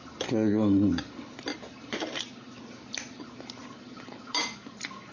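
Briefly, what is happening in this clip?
A metal fork clinking and scraping against a plate while sausages are cut and picked up.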